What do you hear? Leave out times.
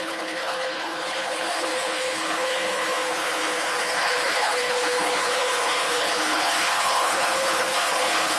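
Big-block gas V8 engines of Pro Street pulling trucks running hard under load while dragging a weight-transfer sled.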